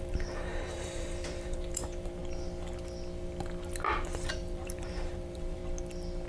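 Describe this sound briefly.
A person eating curry with a metal spoon: soft chewing and mouth sounds, with small knocks and clicks of the spoon in the bowl.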